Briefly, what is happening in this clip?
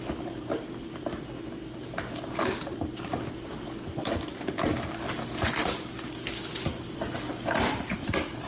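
Trading-card box and foil packs being handled and opened by hand: irregular crinkles, taps and clicks of cardboard and wrapper.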